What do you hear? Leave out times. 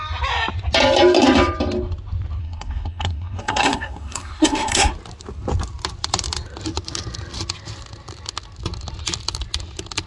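Farmyard chickens clucking.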